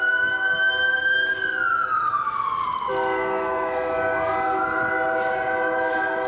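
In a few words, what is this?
siren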